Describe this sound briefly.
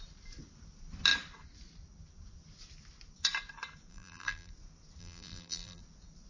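Small metal brake fittings and block-off plugs clinking and tapping as they are handled and fitted into master cylinder ports: a string of separate clinks with a brief metallic ring.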